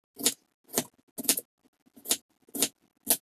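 Sharp santoku-style knife slicing thin half-moons off a red onion on a plastic cutting board: about seven faint, crisp cuts, roughly two a second, each ending as the blade meets the board.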